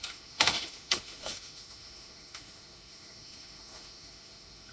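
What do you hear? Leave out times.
Insects chirping in a steady, high-pitched, pulsing trill.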